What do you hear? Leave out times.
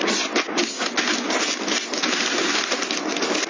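Hands clearing a countertop: plastic snack packets crinkling and rustling as they are gathered up, with many small knocks and clicks of items being picked up and set down.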